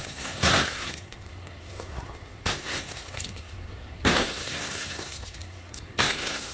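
Glaze ice cracking and tinkling as it breaks off the frozen fabric of an inflatable yard decoration bent by hand: four sharp cracks, a second or two apart, over a light crackle.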